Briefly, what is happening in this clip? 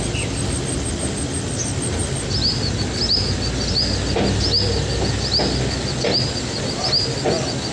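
Drill press running at a low steady hum while a twist drill bores a hole through a cast-iron oil expeller gala.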